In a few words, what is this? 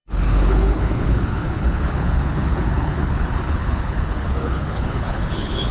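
wind noise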